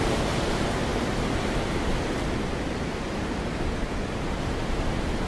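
Steady wind blowing, an even rushing noise that rises and falls a little in strength, easing slightly in the middle.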